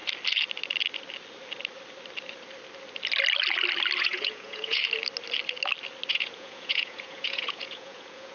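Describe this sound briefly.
Water heard from underwater: rushing, hissy bursts that come and go irregularly over a faint steady hum.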